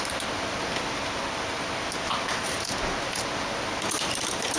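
Scattered light clicks and taps of plastic laptop display parts being handled and realigned in the back cover, with a quick run of clicks about four seconds in as a screwdriver is picked out from among other tools.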